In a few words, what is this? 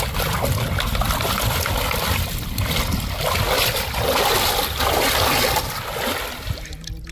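water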